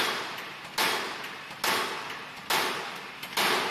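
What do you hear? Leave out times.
Hydraulic pipe hole-punching machine: its power unit runs with a steady hum and a high whine.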